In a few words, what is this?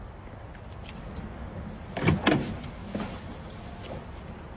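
car door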